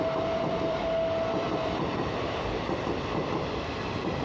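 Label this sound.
train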